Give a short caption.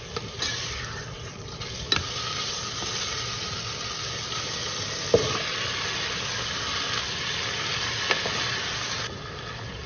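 Home cooking sounds: a spatula stirring vegetables in a pot, with scattered knocks of the utensil against the pot.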